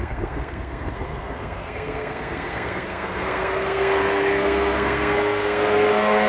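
A motor vehicle passing close by: its engine hum and road noise build over several seconds and are loudest near the end.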